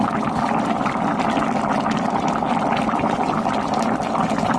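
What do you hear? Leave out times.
Thick meat curry boiling hard in an aluminium pot, a steady bubbling.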